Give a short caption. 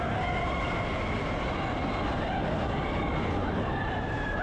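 Expedition Everest roller coaster train running along its track in the dark. A steady rumble of wheels, with long high-pitched tones that glide up and down over it.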